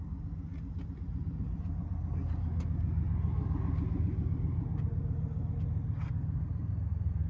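A motor vehicle's engine idling with a steady low hum, growing slightly louder about one and a half seconds in, with a few faint clicks over it.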